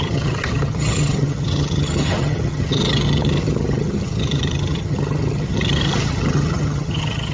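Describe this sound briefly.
A resting cat purring softly.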